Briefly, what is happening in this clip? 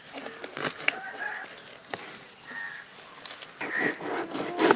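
Kitchen knife chopping coriander and ginger on a plastic cutting board: scattered sharp taps of the blade on the board, with birds calling in the background.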